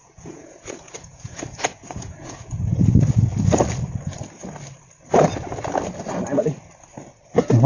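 Knocks, thuds and rustling as oil palm fresh fruit bunches are handled and stacked on a wooden hand cart. There are scattered light clicks, a heavier run of thuds about two and a half to three and a half seconds in, and a sharp knock shortly after.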